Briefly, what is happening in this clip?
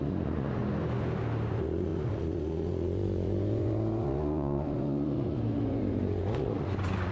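YCF SM F160 pit bike's single-cylinder four-stroke engine, heard up close, revving hard and dropping back over and over.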